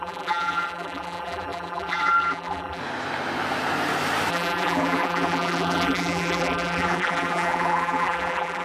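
Two short vehicle horn toots about a second and a half apart, then road traffic passing, swelling with a low engine hum and easing off near the end.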